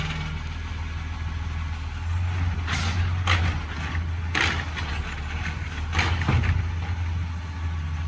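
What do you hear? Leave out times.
Garbage truck engine running with a steady low hum.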